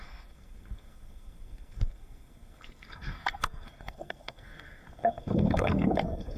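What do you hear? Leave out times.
Water splashing and gurgling around an action camera in its waterproof housing, at and just under the sea surface, with scattered sharp knocks and clicks.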